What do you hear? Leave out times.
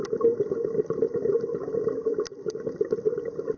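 Scuba diver's breathing through a regulator heard underwater.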